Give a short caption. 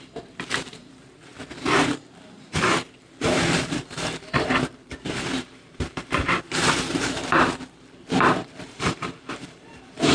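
Crinkling and rustling of dry material handled by hand, with short light knocks in between.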